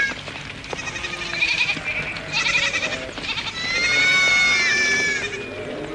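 A flock of sheep and goats bleating, with several calls overlapping and one long drawn-out bleat a little past the middle.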